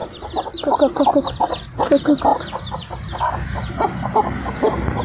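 Mother hen clucking rapidly while feeding, over the high, quick cheeping of her young chicks.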